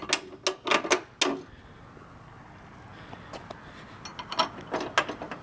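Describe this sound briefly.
Sharp metal clicks and clinks in two short runs as bolts are fitted through a winch fairlead into its mounting plate.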